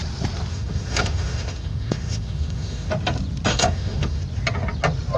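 Irregular light metallic clicks and clinks of hand tools and a scissor jack's crank rod being handled as the car is about to be let down off the jack.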